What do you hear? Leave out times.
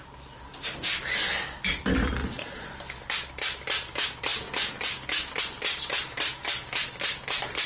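Trigger spray bottle misting water onto a paper napkin.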